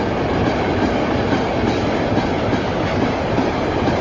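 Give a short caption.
Long freight train of covered sliding-wall wagons passing close by.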